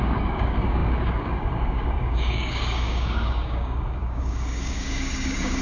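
DR1Am diesel multiple unit running with a steady low rumble at the station. From about four and a half seconds in, a steady engine hum comes in as the train stands close by.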